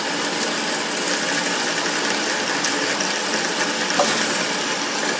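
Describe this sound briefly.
Horizontal band saw running, its blade cutting slowly down through a solid aluminum bar held in the vise. A steady mechanical running noise, with a few short clicks here and there.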